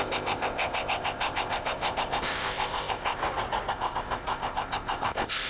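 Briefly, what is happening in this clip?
The steel wheels of a steam excursion train's stainless-steel passenger cars roll past close by, clicking rhythmically over the rail joints.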